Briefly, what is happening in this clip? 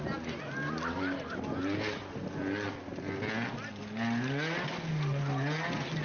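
Engine of a Peugeot 206 rally car, stranded off the road, running and revving, while several people shout over it.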